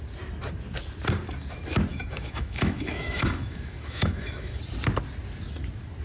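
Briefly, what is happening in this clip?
Donkey hoof horn being pared with a long-handled flat hoof blade on a wooden stool.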